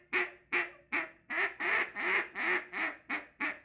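Double-reed mallard duck call (Power Calls Jolt DR, a molded J-frame call) blown in a run of about a dozen quacks, roughly three a second, building louder toward the middle and tapering off. It shows the call's bottom end for finesse calling.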